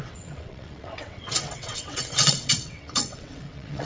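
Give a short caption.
Scattered light knocks and clicks of gear being handled and set down in a pickup truck bed at the open tailgate.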